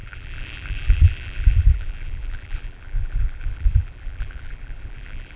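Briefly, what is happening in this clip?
Wind buffeting a helmet-mounted camera's microphone over the rumble, rattle and knocks of a mountain bike running fast down a bumpy dirt forest trail.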